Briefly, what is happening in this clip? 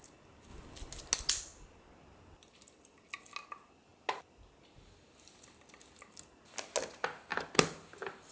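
Scattered sharp slaps and taps of ground meat being shaped into a patty by hand.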